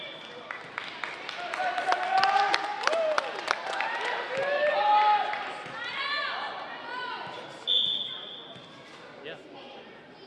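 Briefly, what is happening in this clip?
Indoor volleyball match: a referee's whistle blows four short steady blasts, while players and spectators shout and cheer.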